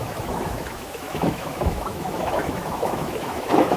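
Water lapping against the hull of a boat sitting on open sea, with a few brief soft knocks, the loudest near the end.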